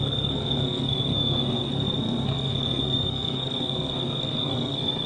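Crickets trilling in one steady, unbroken high-pitched chorus over a low steady hum.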